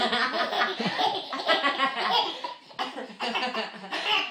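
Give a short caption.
A baby laughing hard.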